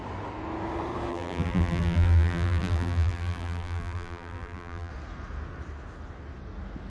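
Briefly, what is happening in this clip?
A road vehicle passing by.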